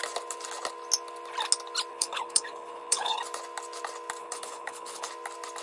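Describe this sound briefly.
Metal spoon stirring seasoned ground meat in a stainless steel pot.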